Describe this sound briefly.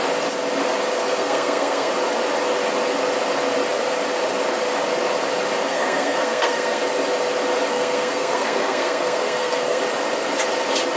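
Steady droning hum of running machinery and ventilation, with a few light metallic clicks and taps as fuel injection pump parts are handled.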